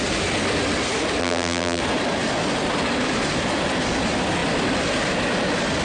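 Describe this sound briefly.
Freight cars (tank cars, coil cars and covered hoppers) rolling past close by at steady speed: a continuous loud rumble and clatter of steel wheels on rail. A faint high squeal from the wheels runs through it.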